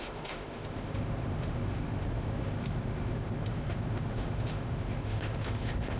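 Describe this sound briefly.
Trading cards being shuffled and handled off to the side.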